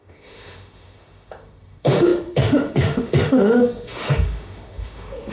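A woman coughing: a run of about five or six coughs in quick succession, starting about two seconds in.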